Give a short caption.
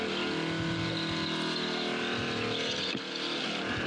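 Boat engine running steadily, with a hiss over it.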